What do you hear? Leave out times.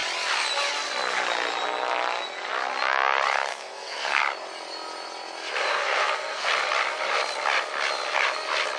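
Radio-controlled model helicopter flying aerobatics: its motor and rotor give a loud, steady, pitched sound that swings up and down in pitch as it flips and passes, with short chopping pulses during the hard manoeuvres.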